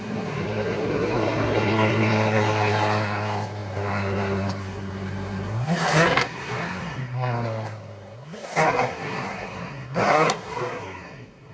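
Bentley Bentayga Mansory edition's engine idling steadily, then revved in three quick blips about five and a half, eight and a half and ten seconds in.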